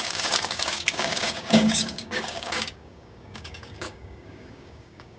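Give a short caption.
Aluminium foil crackling and rustling as metal grill tongs work an opened foil packet of cooked onions.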